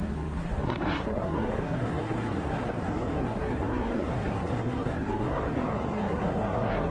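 A 1954 Chevy Bel Air's 235 inline-six with dual carburetors and split manifold to dual exhaust, heard from inside the car on the road. About half a second in, the exhaust's steady hum turns to a rough, noisy rush.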